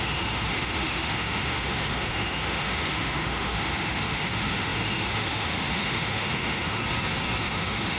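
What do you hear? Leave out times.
Jet aircraft running on the apron: a steady loud roar with high whining tones held level throughout.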